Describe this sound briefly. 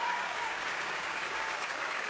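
Hall audience applauding and cheering, with several long high cheers over the clapping.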